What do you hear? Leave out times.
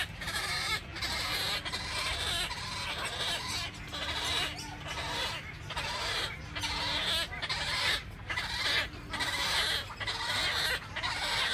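Many wetland birds calling at once, a dense chorus of short overlapping calls.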